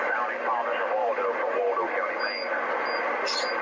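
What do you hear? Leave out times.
A distant amateur operator's voice received on single sideband through a Kenwood TS-450S transceiver's speaker. The speech is thin and confined to the mid-range, with a steady low hum under it.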